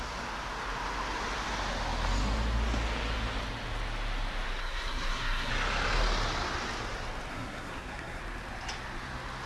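Road traffic passing on a street: engine rumble and tyre noise swell as vehicles go by, loudest as a small flatbed truck passes about five and a half to six and a half seconds in, then ease back to a steady traffic background.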